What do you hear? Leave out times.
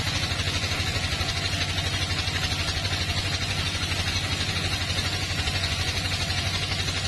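Band sawmill running steadily, its vertical band-saw blade cutting lengthwise through a large waterlogged teak log: a constant motor hum with an even sawing noise above it.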